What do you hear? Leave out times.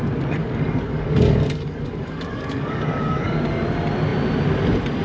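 Rimac Nevera electric hypercar at speed, heard from inside the cabin.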